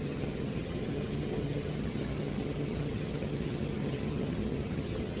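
Outdoor background ambience: a steady low rumble, with an insect's high-pitched buzzing trill sounding twice, each for about a second, about half a second in and again near the end.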